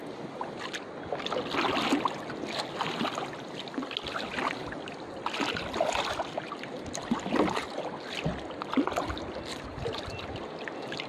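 Water lapping and sloshing against the hull of a small outrigger canoe, with irregular small splashes and knocks.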